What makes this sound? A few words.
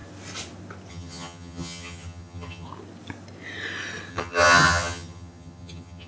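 breathing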